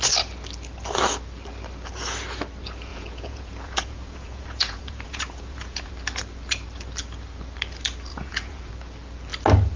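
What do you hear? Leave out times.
A person eating tangsuyuk and jjamppong.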